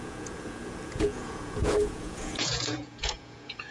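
A few light clicks and knocks, four or so spread across a few seconds, as the foam and the sliding fence of a hot wire foam cutting table are handled and adjusted.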